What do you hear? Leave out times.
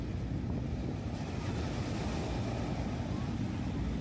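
Sikorsky S-64 Skycrane twin-turbine heavy-lift helicopter flying, its rotor and engine noise steady and loud.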